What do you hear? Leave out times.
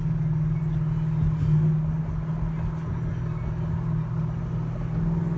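2015 Mustang GT's 5.0 Coyote V8 running under way, heard from inside the cabin as a steady low drone.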